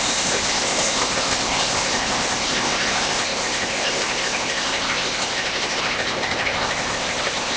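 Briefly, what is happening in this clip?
Sawmill band saw running and its blade cutting lengthwise through a dry, long-felled log. It makes a loud, continuous grinding hiss that grows brighter and harsher for stretches as the blade bites into the wood.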